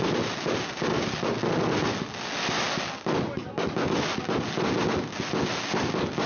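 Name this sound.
fireworks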